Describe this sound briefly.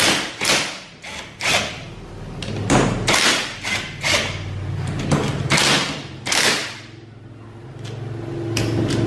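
Cordless impact wrench loosening the nuts on the spring-loaded flange of a combine harvester's guide hydraulic cylinder. It goes in a dozen or so short hammering bursts, with a low whir between some of them.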